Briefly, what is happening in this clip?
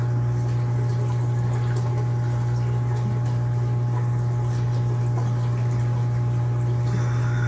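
Reef aquarium equipment running: a steady low hum from the tank's pump with water trickling and circulating softly over it, and an occasional faint drip.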